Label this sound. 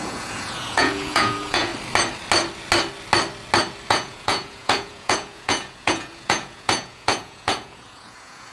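hammer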